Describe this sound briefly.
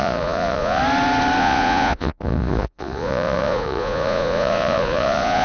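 The brushless motors and propellers of an FPV quadcopter whining, heard from the action camera mounted on the quad, the pitch rising and falling with throttle changes.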